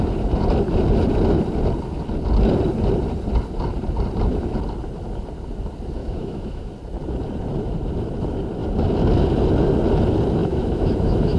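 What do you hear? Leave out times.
Wind and road noise from a Wacco X10 electric scooter ridden at about 40 km/h in city traffic, heard on a camera mounted on the handlebars. It is a steady rushing rumble with no engine note, as the scooter's side-mounted hub motor runs quietly.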